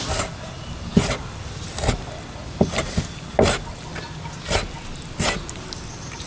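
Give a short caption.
A meat cleaver chopping raw pork into chunks on a wooden chopping block.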